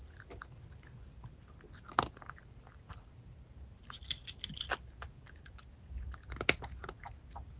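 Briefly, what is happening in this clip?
A cat eating dry kibble: faint, irregular crunches and clicks of chewing.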